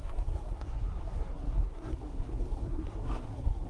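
Wind buffeting the microphone as a deep, uneven rumble. From about one and a half seconds in, a steady pitched hum from an unseen machine runs underneath it.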